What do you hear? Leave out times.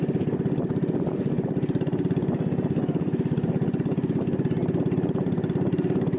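Engine of a motorized outrigger boat running steadily under way: one loud, unchanging drone.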